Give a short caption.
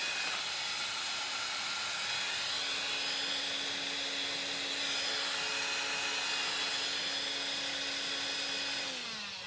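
Loud electric motor of a household appliance starting abruptly, running with a steady whine and rush of air.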